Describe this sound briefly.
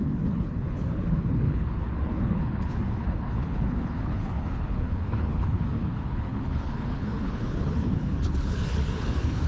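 Street traffic: a steady rumble of cars and tyres on the road beside the sidewalk.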